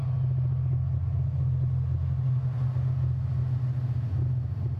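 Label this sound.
engine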